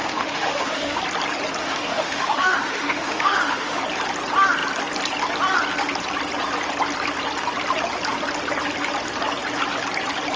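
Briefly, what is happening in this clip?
Shallow stream flowing over rounded stones: a steady babble and trickle of water.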